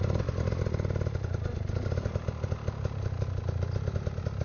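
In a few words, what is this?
motorcycle engine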